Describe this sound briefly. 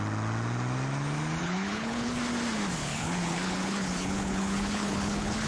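Old Smokey F1 race truck's 6.7-litre Cummins race diesel with compound Garrett turbochargers at full throttle, heard from on board right behind the turbo.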